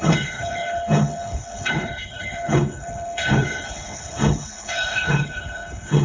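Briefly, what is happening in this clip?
Steam locomotive No. 29 moving slowly under steam.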